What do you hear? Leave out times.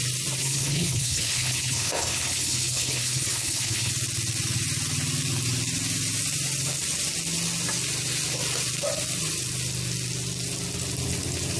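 Onion, garlic and tomato sizzling faintly in a steel wok as they are stirred with a slotted metal spoon.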